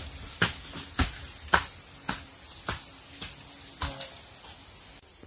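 Footsteps on a dirt path, about two steps a second, growing fainter as the walker moves away, over a steady high-pitched drone of insects such as crickets.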